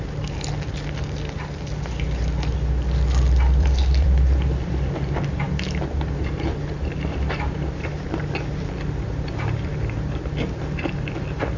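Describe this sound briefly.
Close-up biting and chewing of crispy fried chicken (KFC Szechuan-style), with scattered sharp crunches of the battered skin.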